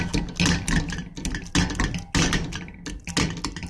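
Potato masher knocking against the bottom of a stainless steel pan as it mashes baked sweet potato and banana with almond milk. The strikes come in a steady rhythm, roughly one every half second.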